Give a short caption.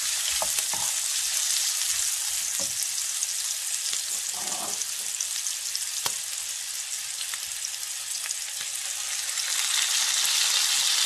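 Sliced duck breast sizzling in hot oil in a black frying pan, stirred with a slotted wooden spatula that knocks and scrapes against the pan now and then.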